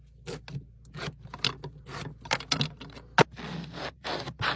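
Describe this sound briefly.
Woodworking tools.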